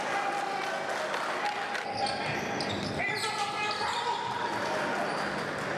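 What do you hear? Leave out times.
Basketball dribbled on a gym floor amid live game sound: repeated ball bounces and the voices of players and spectators calling out, echoing in a large hall.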